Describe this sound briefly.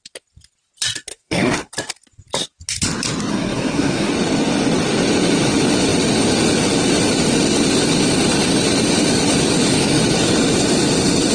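Gas brazing torch flame burning with a steady rushing noise as a copper refrigerant pipe joint on a refrigerator compressor is brazed.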